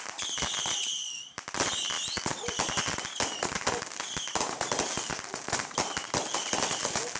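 Consumer firework cake firing: a rapid run of sharp pops and crackling bursts, with short high-pitched whistles over and over as the shots go up.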